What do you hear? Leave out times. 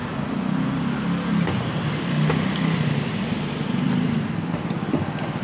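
City street traffic: motor vehicle engines running.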